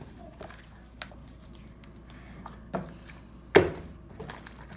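Hands kneading a large mixed lump of glitter slime and noise putty, giving scattered short sharp pops and squelches; the loudest comes a little under four seconds in.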